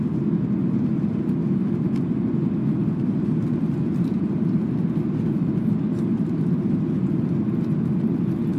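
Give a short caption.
Loud, steady cabin noise of a Boeing 737's jet engines at takeoff power, heard from a seat over the wing as the airliner finishes its takeoff roll, lifts off and climbs.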